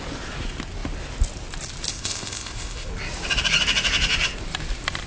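A single quavering bleat from a goat or sheep, about a second and a half long, with scattered soft clicks before it.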